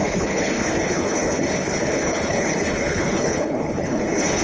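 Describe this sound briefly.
Steady jet aircraft noise, engine and rushing air, heard from aboard an aircraft flying in formation. The upper hiss dips briefly a few times.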